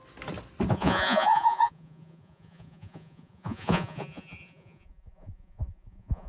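Loud clatter of hard plastic items knocked onto the floor by a cat, mixed with a person's laughing exclamation, then one sharp knock about four seconds in; after that only a faint low rumble with a few soft thumps.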